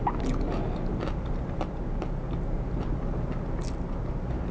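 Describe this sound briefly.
Close-miked eating sounds: fingers tearing crisp fried catfish apart, giving scattered small crackles and ticks, over a steady low hum.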